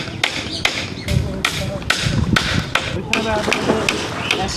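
A hand tool striking bamboo in a fast, steady rhythm, about two and a half sharp blows a second, as a bamboo ladder is fixed to a stilt-house platform.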